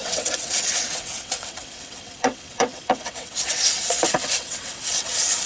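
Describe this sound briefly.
New automatic-transmission filter being wiggled back and forth by hand to seat its neck in the transmission: soft rubbing and scraping.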